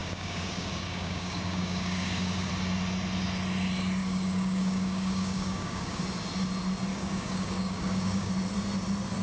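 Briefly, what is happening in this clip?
Jet noise from an Airbus A330-200 freighter under pushback: a steady whine and rumble.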